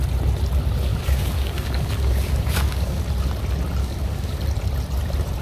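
Small woodland stream trickling steadily over rocks and leaves, over a steady low rumble, with a single short click about halfway through.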